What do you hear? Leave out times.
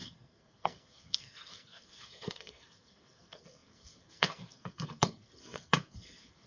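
Slime being handled and squished, with small plastic tubs knocked against each other and the floor.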